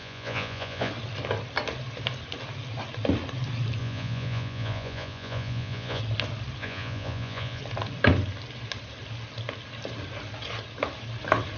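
Fried chicken pieces, onion and green capsicum sizzling in a pot while a wooden spatula stirs them, with scattered small scrapes and knocks of the spatula against the pot.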